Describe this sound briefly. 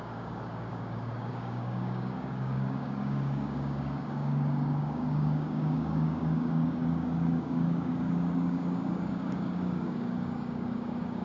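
A CrossCountry Voyager diesel multiple unit pulls away with its underfloor diesel engines revving.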